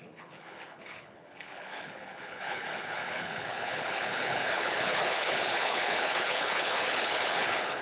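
A ground firework fountain spraying sparks with a rushing hiss that builds from about two seconds in, grows steadily louder, and cuts off sharply just before the end as the fountain burns out.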